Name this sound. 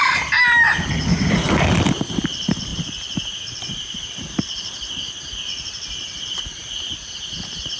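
junglefowl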